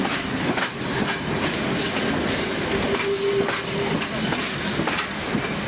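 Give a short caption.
A long passenger train of diesel-hauled coaches and railcars running past close by, with a steady rumble and the clickety-clack of wheels over the rail joints.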